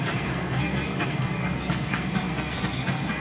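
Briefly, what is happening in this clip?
Songbirds chirping and calling, many short high chirps, over a steady low hum.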